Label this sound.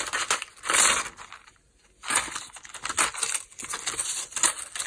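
medicine packaging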